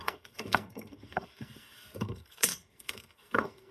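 Handling noise: a string of irregular clicks and knocks of small hard objects being moved and touched close to the microphone.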